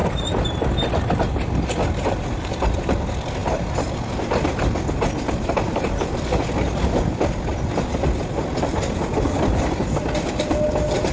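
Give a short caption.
Passenger train running, heard from an open coach door: a steady rumble and wind with the clatter of wheels over rail joints.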